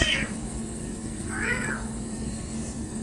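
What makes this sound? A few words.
kitten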